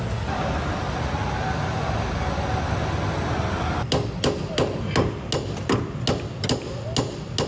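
Hammer striking a rust-seized steering joint under a vehicle to knock it loose. The sharp metal blows start about halfway through and come about three a second, over a steady background hum.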